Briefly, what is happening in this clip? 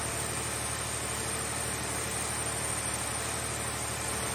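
Hydraulic scrap-car baler running with a steady machine drone while its press lid crushes a car body.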